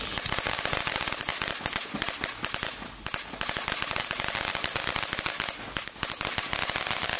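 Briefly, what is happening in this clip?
A 200-gram ground fountain firework spraying sparks.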